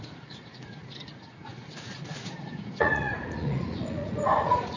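Chickens calling, with the loudest call near the end, over the high chirps of small birds. The sound level jumps abruptly about three seconds in.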